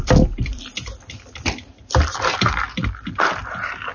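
Plastic straw jabbing at the film-sealed lid of a plastic drink cup: a few hard taps at the start, then crinkly rustling of the film and a sharp click about three and a half seconds in.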